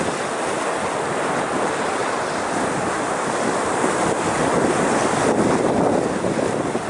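Small sea waves breaking and washing around rocks on a rocky shore, a continuous rushing surf that swells and eases, with wind buffeting the microphone.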